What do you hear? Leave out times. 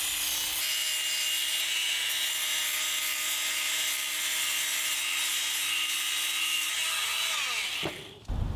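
Work Sharp Ken Onion belt sharpener switching on and running, its narrow abrasive belt grinding a wooden knife handle with a steady motor whine and a high rasping hiss.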